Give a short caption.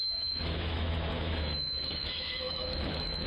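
Diesel multiple-unit trains running past close by.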